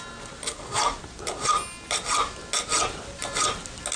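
A safe-edge file being stroked across the inside of an auger bit's nicker, steel on steel, to sharpen the spur's cutting tip. It makes a series of short rasping strokes, about seven, coming quicker toward the end.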